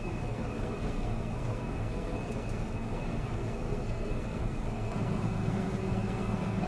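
John Deere 9770 STS combine harvester running while harvesting wheat, heard from inside the cab: a steady low drone with a faint steady high whine over it. The low hum grows heavier about five seconds in.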